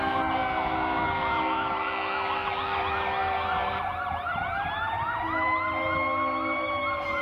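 Several fire truck sirens sounding at once, some in a fast repeating yelp and others in a slow wail that rises and falls.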